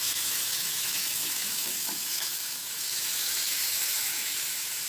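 Marinated beef steaks frying in hot oil in a nonstick pan: a steady sizzle, with a couple of faint clicks as a steak is turned with plastic tongs.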